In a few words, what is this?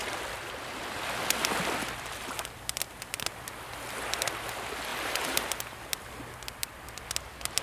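waves and campfire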